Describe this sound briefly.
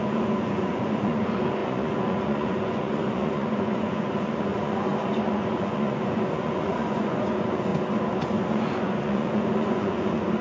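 A steady mechanical hum with several held tones that never changes, like distant machinery running, with a few faint clicks over it.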